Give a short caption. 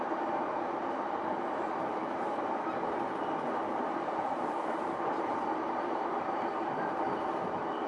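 Cabin running sound of a JR East E233-1000 series electric train's motor car at steady speed: an even rumble of wheels on rail with a motor and gear hum held at one pitch.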